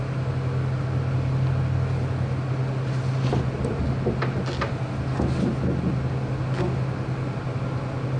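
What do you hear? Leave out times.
A steady low hum, with scattered light knocks and clanks as a solid stainless steel round bar and its bar clamp are shifted and pressed against a wooden seat.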